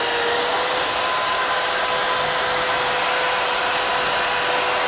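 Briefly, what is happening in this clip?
Electric drill running steadily with a spinning brush scouring the cast-iron base of an old iron kettle, a steady motor whine over scraping noise.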